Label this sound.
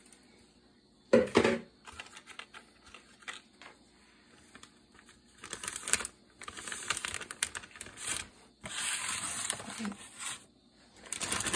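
plastic bag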